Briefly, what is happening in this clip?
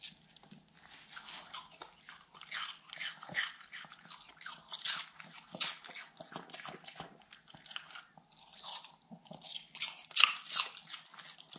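Miniature pinscher biting and chewing pieces of raw apple: a close, irregular run of crunches and wet clicks.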